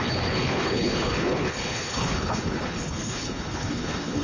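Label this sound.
freight train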